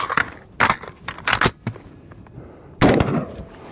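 A string of rifle shots from an IWI Carmel 5.56 mm gas-piston rifle, fired in uneven groups with short pauses between them. The last shot comes about three seconds in.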